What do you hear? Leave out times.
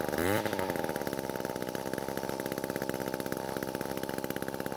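Echo stick edger's two-stroke engine.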